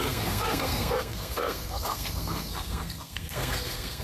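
Golden retriever panting softly, a few quick breaths about half a second apart in the first two seconds, then fainter.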